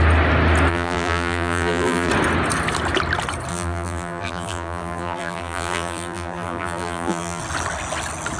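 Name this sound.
river water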